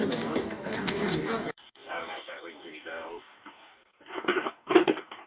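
Loud crinkling and crackling of a plastic snack wrapper being handled, which cuts off abruptly about one and a half seconds in. A voice follows, then a few short loud bursts near the end.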